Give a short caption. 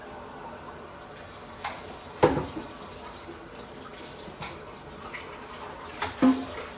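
Kitchen sounds.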